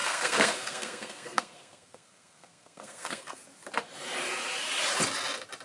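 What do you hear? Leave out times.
Large cardboard retail box being handled and turned over, with bouts of rubbing and scraping against hands and the table and several sharp knocks.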